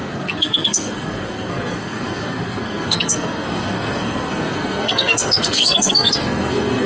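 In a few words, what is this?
finch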